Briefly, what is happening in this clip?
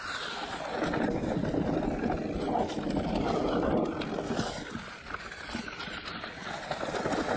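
Riding noise of a Giant Reign E+ e-mountain bike on a dirt trail: wind rushing over the microphone and tyres rolling, with a few low thumps from bumps.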